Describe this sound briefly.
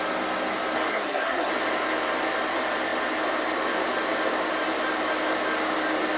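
Steady mechanical hum and whir inside the cab of an EMD SD60M diesel-electric locomotive sitting idle, a low steady tone under an even hiss.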